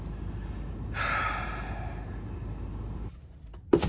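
A person's long breathy sigh about a second in, over a low steady rumble. The rumble stops near the end and a short thud follows.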